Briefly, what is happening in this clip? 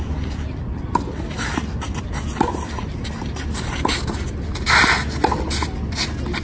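Tennis rally.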